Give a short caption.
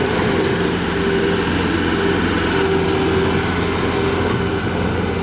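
Gehl 6640 skid steer's diesel engine running steadily under throttle while the loader works and drives on gravel.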